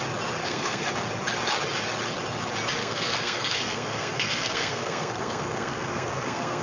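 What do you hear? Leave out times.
Wheeled material-handling excavator running as its hydraulic multi-tine scrap grapple digs into and lifts a load of scrap metal, with the scrap clanking and scraping throughout.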